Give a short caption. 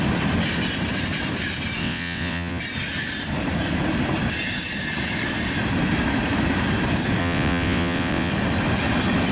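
Mixed freight train of covered hoppers, flatcars and tank cars rolling past: a steady rumble of steel wheels on rail with repeated clacking over rail joints.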